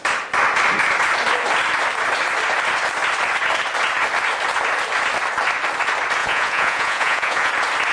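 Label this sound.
applause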